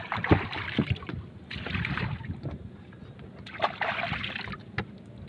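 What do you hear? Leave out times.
A few bursts of water splashing.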